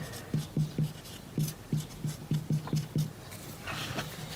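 Dry-wipe marker writing on a whiteboard: a quick, irregular run of short, faint strokes and taps as figures are written.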